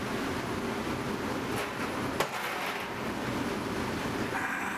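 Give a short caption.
Steady loud roar of a commercial kitchen's exhaust hood fan, with a few small knocks scattered through it.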